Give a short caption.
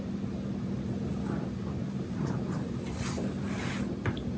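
A steady low mechanical hum, even in pitch, with faint scattered ticks and rustles over it.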